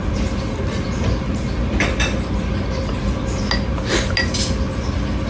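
A metal ladle clinking against ceramic bowls as soup is served: a few short, sharp clinks, the loudest a little past the middle, over a steady low background hum.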